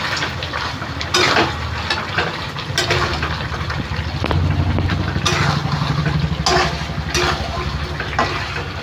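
Metal spatula stirring and scraping chicken curry in a metal pan on a gas stove, scraping every second or so, with two sharp clinks of spatula on pan about halfway through, over a steady low hum.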